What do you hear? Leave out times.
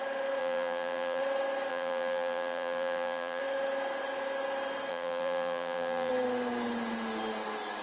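1 hp three-phase four-pole motor running on a variable frequency inverter.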